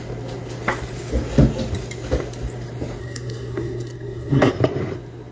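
Cutlery clinking and knocking against plates and bowls during a meal: a few scattered short knocks, the loudest near the end, over a steady low hum.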